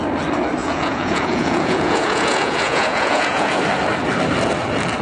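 Military jet flying past low, its engine noise a loud, steady rush.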